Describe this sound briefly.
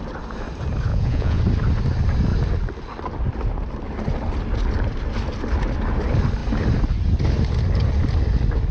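Wind rushing over the microphone of an action camera on a mountain bike riding down a dirt trail, with knocks and rattles from the bike over rough ground.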